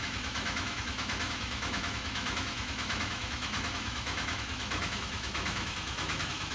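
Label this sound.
auto rickshaw engine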